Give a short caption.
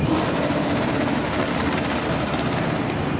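A procession of motorcycles and scooters riding past one after another, their engines overlapping in a steady, continuous noise.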